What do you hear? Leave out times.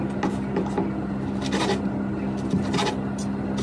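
A kitchen knife slicing cooked chicken breast on a wooden chopping board, with irregular sharp taps and scrapes as the blade meets the board and the fork.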